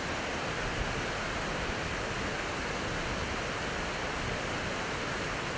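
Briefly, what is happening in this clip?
Rushing stream water, a steady even noise with no breaks.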